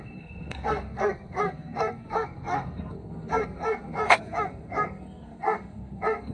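A dog barking in a quick run of about sixteen short barks, two to three a second, which stops about a second before the end.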